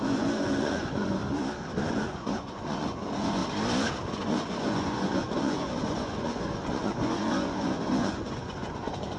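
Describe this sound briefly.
Enduro dirt bike engine running under constant throttle changes, the revs rising and falling as it picks its way over rock, with the occasional knock from the bike.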